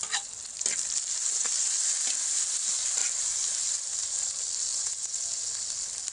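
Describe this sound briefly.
Sliced tomatoes, onions and green chillies sizzling in hot oil in an earthen clay pot.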